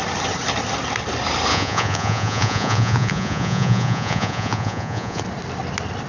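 A low motor hum swells and fades about midway, over wind noise on the microphone and scattered light clicks.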